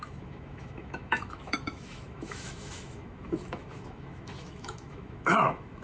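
A few faint clinks of plates and wing bones on a table, then one short, loud cough about five and a half seconds in, a reaction to very hot wing sauce burning the throat.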